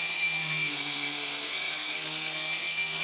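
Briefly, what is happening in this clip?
Upright vacuum cleaner running continuously on carpet: a steady high whine over a rushing hiss, with a lower hum that wavers.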